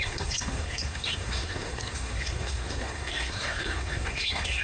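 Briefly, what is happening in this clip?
Budgerigars chirping and chattering in short, scattered high calls, coming in busier clusters now and then.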